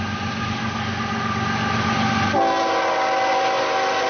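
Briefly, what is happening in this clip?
Approaching freight train's diesel locomotive blowing its multi-note air horn in four long blasts, the last still sounding as the locomotive passes close by. Between the third and fourth blasts the rumble of the locomotive's engine grows louder as it nears.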